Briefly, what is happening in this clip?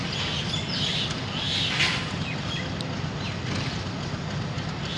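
Diesel-electric locomotive running with a steady low rumble as it approaches slowly.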